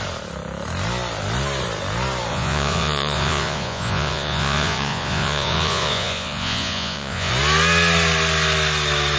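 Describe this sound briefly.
Chainsaw's small engine revving up and down over and over while cutting brush.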